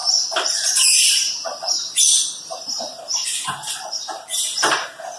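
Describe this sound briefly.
A Congo African grey parrot making scattered short, soft clicks and chirps as it clambers about a wooden shelf.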